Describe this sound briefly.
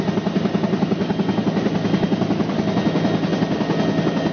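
Bell UH-1D Huey helicopter in flight, heard from inside the cockpit: loud, steady rotor and Lycoming T53 turboshaft engine noise, with thin high whines above it.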